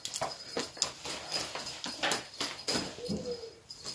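A cat playing with a Christmas tree toy on a laminate floor: irregular rustles, scratches and light taps from the toy and its claws. A brief low tone comes a little after three seconds in.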